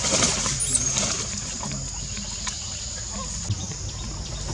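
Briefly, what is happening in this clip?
Infant macaque giving several short, high-pitched squeals of distress while stuck in a crack between stones.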